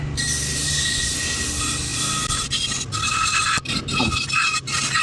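Wire brush wheel on a small electric motor cleaning a chainsaw's muffler part: a loud hissing scrape over the motor's steady hum. The scraping cuts out for moments several times in the second half as the part comes off and goes back on the wheel.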